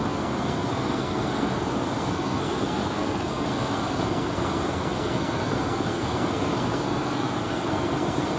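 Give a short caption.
Engines of motorised outrigger fishing boats running in a steady drone, over a continuous wash of surf.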